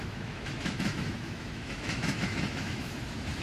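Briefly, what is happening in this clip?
Double-stack intermodal container train rolling past.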